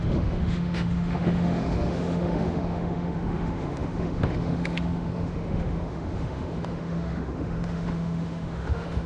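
Wind on the microphone and water sloshing around a small fishing boat, over a steady low hum, with a few light clicks and one sharper knock about halfway through.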